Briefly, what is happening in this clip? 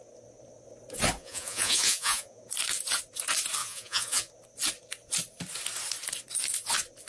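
Glossy slime being stretched, pressed and folded by hand: sticky crackling and popping in clustered bursts with short lulls, and a few louder pops.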